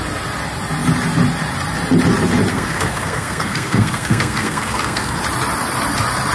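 Small On30 model train running on PECO O-16.5 track: a faint steady whirr of the locomotive's motor and wheels. Irregular light clicks and knocks come as it rolls over rail joints and the points, the loudest a little over one and a half seconds in.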